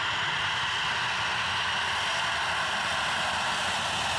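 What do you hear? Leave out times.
Boeing 737-800's CFM56-7B jet engines running at taxi power as it passes close by: a loud steady rush with a high whine.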